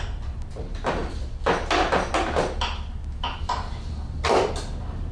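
Light clicks and metal clatter of parts being fitted by hand on a new Cub Cadet two-stage snowblower as the shift rod is hooked up, with one sharper, louder knock about four seconds in. A steady low hum runs underneath.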